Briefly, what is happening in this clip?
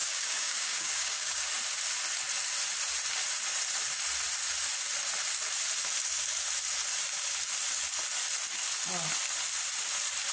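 Bone-in pork chops frying in an electric multicooker pan: a steady, even sizzle throughout.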